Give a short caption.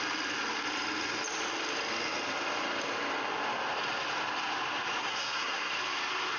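Steady engine and street traffic noise from a projected film's soundtrack, heard through hall loudspeakers.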